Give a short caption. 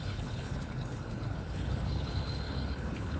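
Boiled eggs deep-frying in a large pot of hot oil: a steady sizzle.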